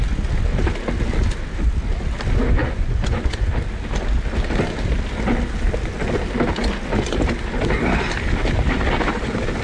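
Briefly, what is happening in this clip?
Riding noise from an Orange P7 steel hardtail mountain bike descending a dirt forest trail: tyres rolling over dirt and roots, with constant rattles and knocks from the bike and a low wind rumble on the microphone.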